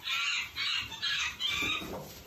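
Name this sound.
otter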